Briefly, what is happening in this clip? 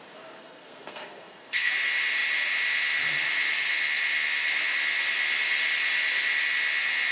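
Automated production-line machinery: a few light clicks.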